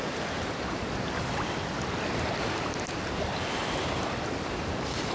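Steady wind buffeting the microphone over small waves lapping at the shore, with a few faint ticks about two and a half seconds in.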